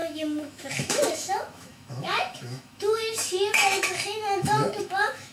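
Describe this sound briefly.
Stainless steel cooking pots and lids struck by a child as a makeshift drum kit.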